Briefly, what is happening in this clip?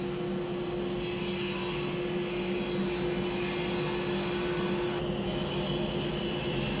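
Table saw running with a steady motor hum.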